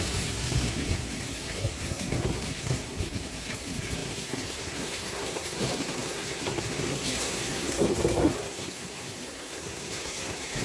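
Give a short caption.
Heavy rain pouring steadily onto ground.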